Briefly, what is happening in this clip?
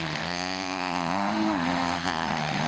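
Several motocross dirt bikes racing, their engines revving up and down through throttle changes and shifts, with the sounds of different bikes overlapping as they pass.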